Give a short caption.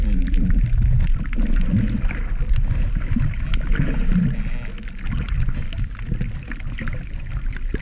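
Muffled underwater sound picked up through a waterproof action-camera housing: a low rumble and sloshing of water moving around the camera.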